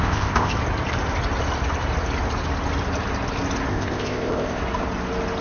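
Water pouring and trickling steadily into a bathtub pond from the overflow return of an overhead 5-gallon bucket filter. A faint steady hum joins about three and a half seconds in.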